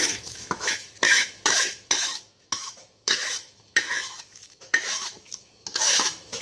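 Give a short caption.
A cooking utensil scraping and clattering against a pot as food is stirred, in quick repeated strokes.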